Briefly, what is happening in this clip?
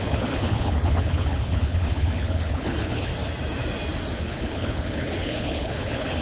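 Double-stack intermodal container cars rolling past at speed: a steady low rumble of steel wheels on the rails.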